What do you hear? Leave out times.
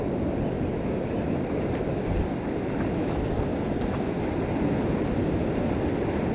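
Steady wind rumbling on the microphone over breaking surf, loud enough to cover the reel's drag.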